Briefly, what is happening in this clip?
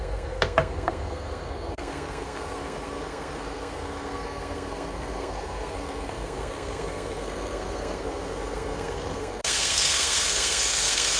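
Pork belly cubes in a nonstick pan being stirred with a wooden spatula.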